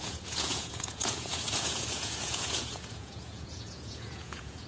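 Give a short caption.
Leaves of a sweet lime tree rustling as hands push through the branches and handle the fruit.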